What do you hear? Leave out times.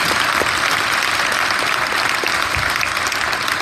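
Audience applauding: dense, steady clapping.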